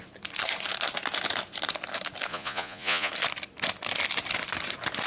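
Plastic trading-card pack wrapper crinkling as it is handled and opened, a dense run of rapid crackles starting about half a second in.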